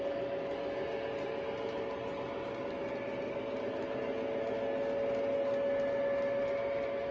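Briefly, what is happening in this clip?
O scale model train running: a steady whirring rattle of ore hopper cars rolling on the track, with a steady mechanical hum under it.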